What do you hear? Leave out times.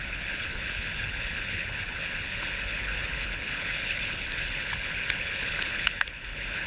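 Dog sled gliding over packed snow behind a running dog team: a steady hiss of the runners.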